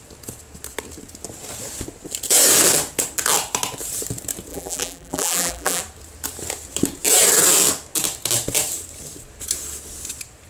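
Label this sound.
packing tape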